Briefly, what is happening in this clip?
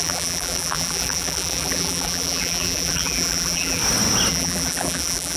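Steady high-pitched insect drone in summer woodland.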